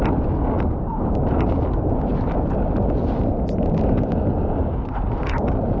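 Mountain bike riding down a wet trail: a loud, steady rush of wind and tyre noise on the camera microphone, with frequent sharp clicks and rattles from the bike and the trail surface.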